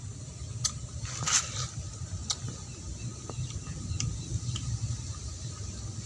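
Mouth sounds of someone eating a large round fruit: a few sharp wet clicks of chewing and a short, noisier bite or slurp about one and a half seconds in, over a steady low background.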